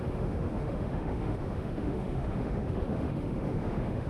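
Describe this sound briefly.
Steady rush of wind noise on the microphone while riding a Harley-Davidson Sportster 883 at road speed, with the bike's air-cooled V-twin engine running underneath.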